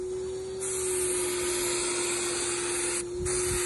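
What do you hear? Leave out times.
Graco HVLP sprayer's turbine running with a steady whine, and air hissing through the spray gun.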